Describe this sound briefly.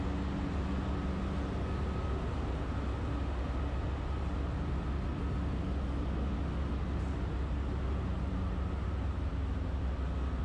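Diesel-electric locomotive engines idling close by: a steady low rumble with a faint steady whine above it.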